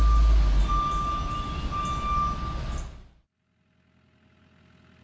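Large truck engine running with a reversing beeper sounding in repeated beeps; both cut off abruptly about three seconds in, leaving near silence.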